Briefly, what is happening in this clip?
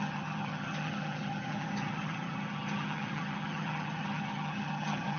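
Small engine of a motorised palm-fruit carrier (mini tractor with a tipping hopper) running steadily.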